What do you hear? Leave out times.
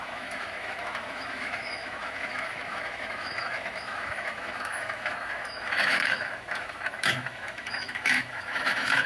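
Glass marbles rolling around the plastic funnel bowls and tracks of a toy marble run, a steady rolling whir broken by irregular sharp clacks as marbles drop through the tubes and strike the plastic pieces.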